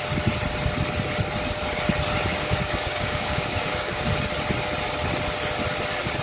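Metal-frame electric table fan running, a steady motor hum over the rush of moving air, with an uneven low rumble.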